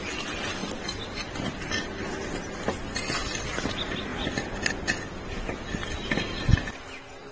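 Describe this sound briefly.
Woodland birds chirping over a quiet outdoor background, with scattered sharp clicks and knocks.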